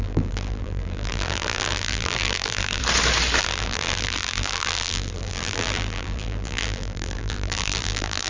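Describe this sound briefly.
Foil trading-card packs being crinkled and torn open by hand, in irregular bursts of crinkling with a few sharp clicks, over a steady low hum.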